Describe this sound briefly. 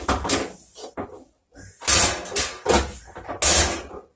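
Knocks, clicks and clanks of parts and tools being handled under a tipped-back Whirlpool top-load washer.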